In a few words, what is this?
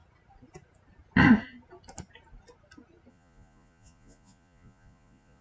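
breathing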